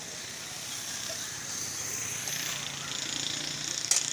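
Street traffic with a motor vehicle's engine hum swelling as it passes, over the steady sizzle of kachoris deep-frying in a large wok of oil. A single sharp click near the end.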